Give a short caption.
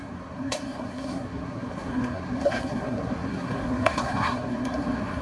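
Metal tongs scraping and clinking against a metal pan as seasoned fries are picked out: a few sharp, spaced clinks over a steady low hum.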